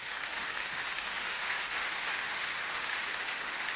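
Audience applauding: dense, even hand-clapping that swells over about the first second, then holds steady.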